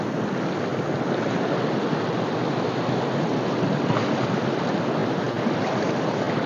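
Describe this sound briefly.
Fast shallow mountain river rushing steadily over rocks and rapids.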